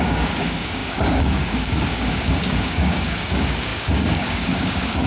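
Steady rain falling, with the dull low thumps of a marching band's drums beating unevenly, the strongest about a second in.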